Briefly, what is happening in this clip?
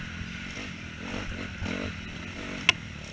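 Off-road enduro motorcycle engine being ridden hard, revving up and down over and over, with clatter and knocks from the bike on rough dirt.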